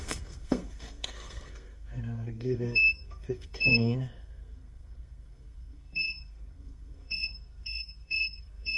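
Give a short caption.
Front-panel key beeps from a BK Precision 9115 bench DC power supply as it is set to 15 V and its output switched on to charge the battery pack's low cell bank. There are seven short, high beeps.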